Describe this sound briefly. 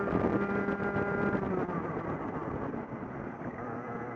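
Two-stroke racing kart engine heard onboard at high revs.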